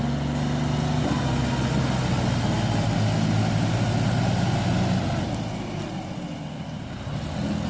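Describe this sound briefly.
Massey Ferguson 240 tractor's diesel engine revving hard under load, straining to pull a trolley loaded with logs.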